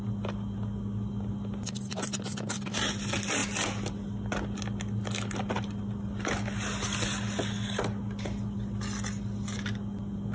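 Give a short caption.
Plastic blister packaging being opened by hand: tape peeled off its card, the clear plastic crinkling.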